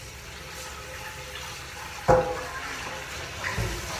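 Steady hiss of vegetables cooking in a covered steel wok over a high gas flame, the water in the pan boiling off. One sharp metallic clink rings out about halfway through.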